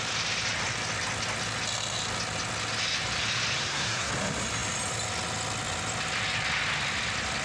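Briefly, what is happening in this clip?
Diesel engines of a Fiat 480 and a Fiat 640 tractor running steadily under load as they pull a loaded sugarcane trolley together.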